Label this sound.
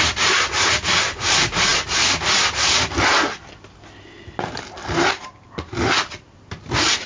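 sandpaper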